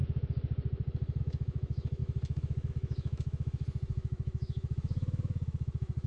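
Motorcycle engine running at low, steady revs with an even, pulsing beat.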